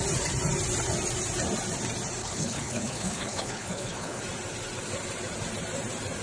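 Vertical plastic mixer running, with plastic pellets pouring out of its discharge chute onto a stainless-steel tray in a steady rush of noise; a low hum grows near the end.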